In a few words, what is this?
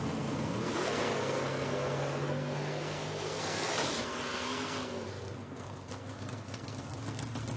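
car engine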